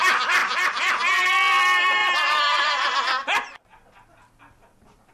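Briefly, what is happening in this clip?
A man laughing loudly: a quick run of laughs.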